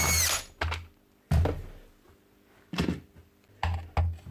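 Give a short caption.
Cordless drill-driver backing screws out of a plastic power-tool housing in five short whirring bursts, the last one the longest. Clicks and rattles of screws and parts being handled come in between.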